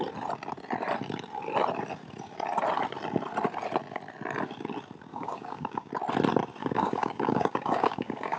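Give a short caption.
Ice skate blades scraping and gliding over rough, snow-dusted natural ice, in a continuous run of irregular strokes.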